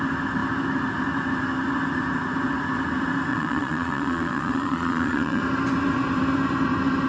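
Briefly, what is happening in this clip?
Eberspächer D1LC diesel air heater running steadily at full heat, its fan motor humming over the burner's combustion.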